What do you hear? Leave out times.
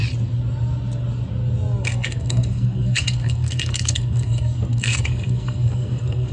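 Platform heels stepping on a concrete floor.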